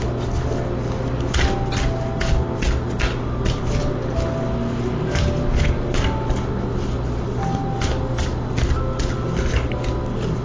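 A tarot deck being shuffled by hand, packets of cards lifted and dropped onto the deck in quick, irregular taps, several a second.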